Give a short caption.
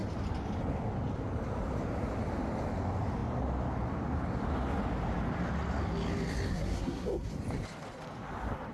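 Heavy interstate traffic passing close by.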